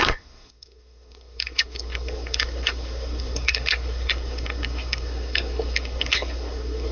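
Small sharp metallic clicks and rattles at uneven spacing, the sound of hands handling a pistol or gear close to the microphone, over a faint low hum. A loud rush of noise fills the first split second and returns just before the end.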